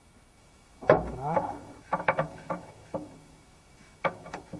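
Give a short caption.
Hand tools knocking and clicking on the metal of an Ursus C-330's hydraulic lift control valve as it is fitted.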